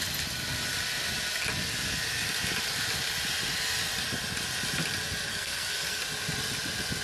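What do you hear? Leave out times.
A vehicle engine running steadily under load, pulling the sunken pickup by cable up onto the ice.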